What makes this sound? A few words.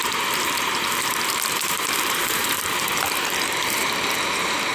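frying food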